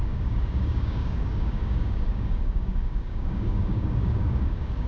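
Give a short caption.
Steady low rumble of a car on the move, engine and tyre noise as picked up by a dashcam.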